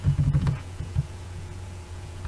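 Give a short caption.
Steady low electrical hum.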